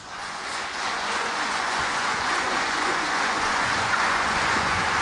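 Concert hall audience applauding, building up over the first second into steady clapping.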